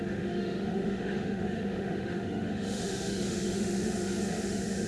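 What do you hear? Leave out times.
Steady low machine hum of even loudness.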